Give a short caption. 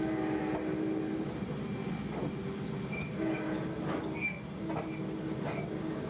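Horn of an F59PHI diesel locomotive sounding a series of long and short blasts, as sounded for grade crossings, heard from inside a passenger coach. Under it runs the steady rumble of the coach's wheels on the rails.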